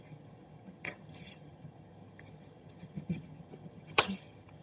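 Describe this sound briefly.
A kitchen knife prying and scraping coconut meat away from the inside of a halved coconut shell: scattered short clicks and scrapes.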